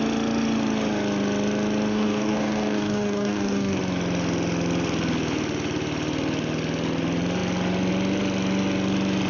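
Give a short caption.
Walk-behind push mower's small gasoline engine running under load as it cuts grass, its speed repeatedly sagging and picking back up.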